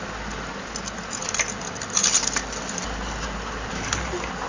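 Pringles potato crisps being shaken and tipped out of their cardboard tube onto a plate: a scattered run of light, crisp clicks and rattles that come in short clusters.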